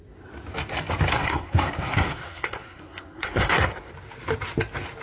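Hot Wheels cars in plastic blister packs being handled and pulled from a cardboard case: irregular clicks, knocks and rustles of plastic and card, loudest about three seconds in.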